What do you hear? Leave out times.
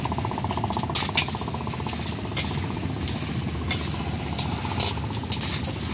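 A small engine running steadily with a low, fast-pulsing rumble, with scattered scrapes and clinks of a metal spatula stirring food in a pan.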